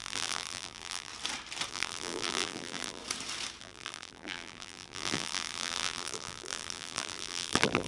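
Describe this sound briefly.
Thin plastic protective film being peeled off a laptop lid and crumpled in the hands: dense crinkling and crackling with a few sharp snaps.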